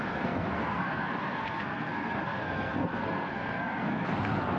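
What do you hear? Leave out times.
Steady rushing wind and road noise picked up by a bike-mounted camera while riding a road bicycle at speed, with highway traffic mixed in.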